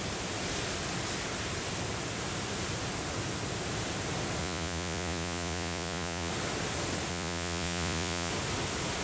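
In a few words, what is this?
waves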